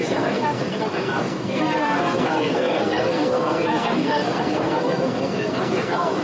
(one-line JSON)
{"title": "Mac Arthur BART Station, Oakland, CA, USA - Last BART train", "date": "2013-07-06 00:10:00", "description": "The last BART train (local subway system) of the evening, waiting for connecting trains with a car packed full of Friday night revelers.", "latitude": "37.83", "longitude": "-122.27", "altitude": "26", "timezone": "America/Los_Angeles"}